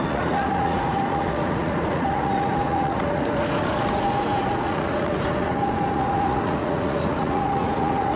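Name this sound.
level crossing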